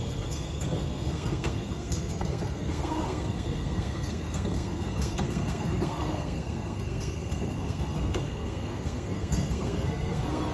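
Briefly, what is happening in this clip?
Automatic solar cell stringer machine running.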